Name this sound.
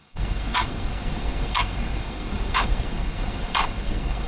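clock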